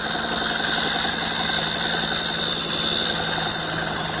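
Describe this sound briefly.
Mini excavator's engine running steadily as the machine digs a trench, with a steady high whine over the engine note.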